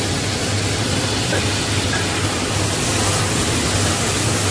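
Onion and tomato masala simmering in water in a pan over a low gas flame: a steady sizzling hiss with a low steady hum underneath and a couple of faint ticks.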